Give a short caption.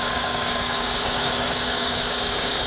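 Electric hand blender with a whisk attachment running steadily, whisking pancake batter in a plastic bowl: a constant motor whine that holds one pitch throughout.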